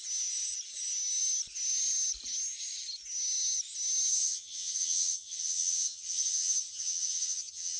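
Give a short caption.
Swiftlet calls: a continuous high-pitched chirping twitter that swells and fades in quick, evenly repeated pulses.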